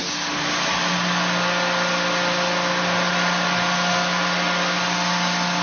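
Tormach PCNC mill's spindle running steadily with a small end mill cutting an aluminium part, giving a few steady whining tones over an even hiss from the nozzle blowing at the cutter.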